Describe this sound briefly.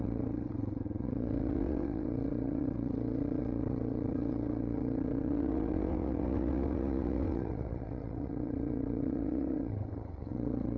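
Yamaha TT-R230 dirt bike's air-cooled single-cylinder four-stroke engine running steadily while being ridden, its pitch briefly dipping and rising several times, with two short drops in loudness.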